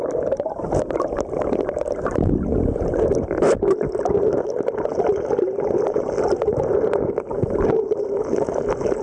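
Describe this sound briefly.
Underwater sound of gravel and stones being dug by hand in a creek bed: a steady muffled rush with frequent sharp clicks and knocks of stones.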